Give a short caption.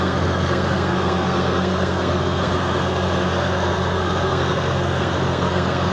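Truck-mounted borehole drilling rig running steadily while drilling: its engine gives a loud, unchanging low hum.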